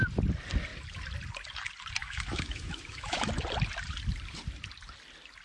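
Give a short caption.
A brook babbling and trickling over stones.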